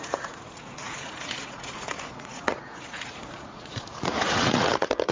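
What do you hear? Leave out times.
Refrozen deep-freezer frost crunching.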